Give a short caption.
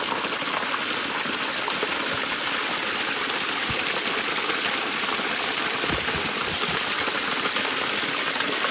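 Thin waterfall splashing down a rock face onto stones: a steady rush of falling water.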